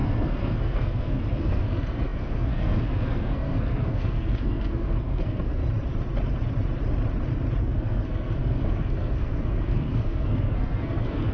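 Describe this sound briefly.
Steady low rumble and rush of riding a bicycle with the camera on board: wind on the microphone and tyre noise, with traffic on the road alongside.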